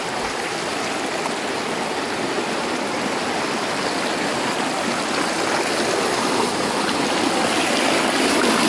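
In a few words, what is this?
stream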